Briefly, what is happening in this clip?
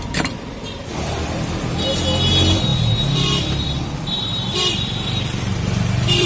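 Street traffic: a motor vehicle engine running close by.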